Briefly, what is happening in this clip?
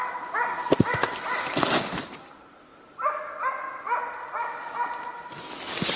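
Karelian bear dog barking at bay on a moose.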